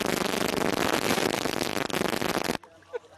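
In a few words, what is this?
water splashing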